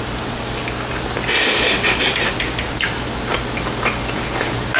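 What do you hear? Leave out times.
Mouth sounds of a person eating a big bite of sauced giant fusilli.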